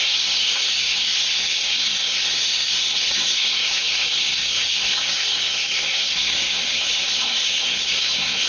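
Whole spices and bay leaves frying in hot oil in a large aluminium pot: a steady sizzle.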